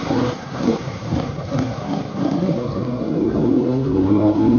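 A motorcycle engine revving up, its pitch and loudness rising over the last two seconds, with street noise before it.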